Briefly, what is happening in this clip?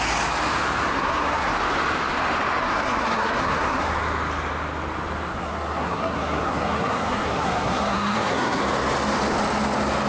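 Road traffic on a multi-lane street, cars swelling and fading as they pass.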